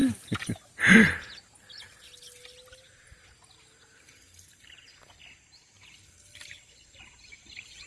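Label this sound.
water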